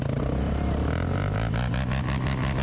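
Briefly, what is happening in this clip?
Kawasaki KX450 dirt bike's single-cylinder four-stroke engine running under way.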